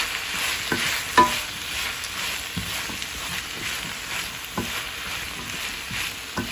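Diced chayote with onion and tomato sizzling in oil in a stainless steel kadai, stirred with a wooden spatula that knocks against the pan now and then, loudest about a second in. The sizzle drops off suddenly near the end.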